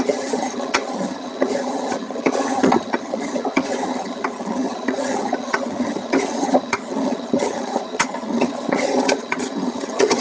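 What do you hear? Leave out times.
Scattered light metal clicks and taps as a steak knife and the sharpener's clamp are handled, the knife flipped over and unclamped.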